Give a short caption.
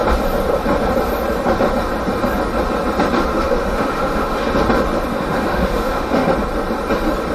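Ichibata Electric Railway 2100-series electric train running, heard from inside the front of the car.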